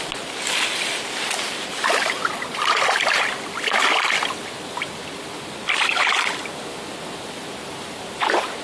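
Water splashing in about five short bursts from a hooked chub being played near the surface, with two sharp clicks near the start.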